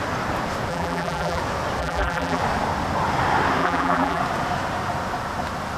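Steady outdoor background rush, like distant road traffic, that cuts in shortly after the start, swells about three and a half seconds in and eases off again.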